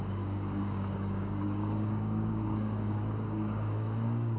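Personal watercraft (jet ski) engine running at a steady cruising speed, heard from aboard as a steady low drone with hull and water noise over it.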